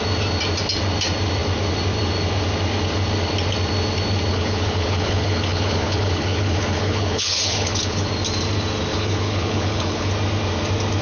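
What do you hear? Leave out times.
Diesel locomotive idling with a steady low hum while it is coupled to the coaches.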